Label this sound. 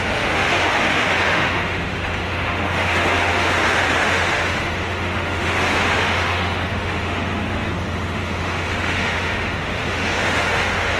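waves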